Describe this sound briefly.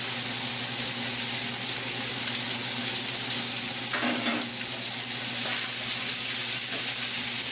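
Chopped onion and garlic frying with browned ground beef in a stainless steel skillet, browning in the fat left from the meat: a steady sizzle. A utensil stirs in the pan.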